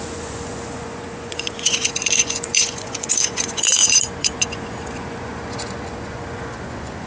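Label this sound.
fishing tackle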